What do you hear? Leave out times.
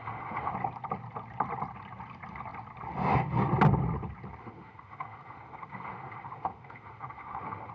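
Water gurgling and lapping against the hull of a sit-on-top kayak as it moves along the river.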